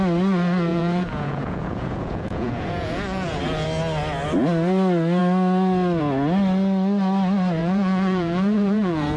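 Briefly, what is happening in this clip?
A 125cc two-stroke motocross bike engine revving hard, its pitch climbing and dropping again and again as the throttle is worked and gears change.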